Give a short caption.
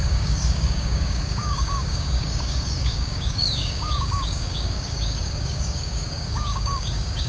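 Forest ambience.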